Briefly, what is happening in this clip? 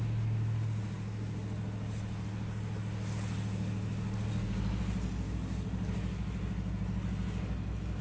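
Pickup truck engine heard from inside the cab, working under load to pull a trailer of heavy hay bales across a slick field.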